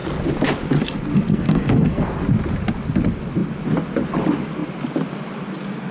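A run of irregular knocks and clatter, thickest in the first three seconds and thinning out after, over a low rumble that drops away about five seconds in.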